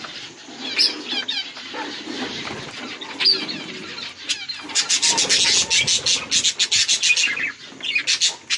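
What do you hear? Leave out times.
A flock of budgerigars chirping, short high calls overlapping throughout.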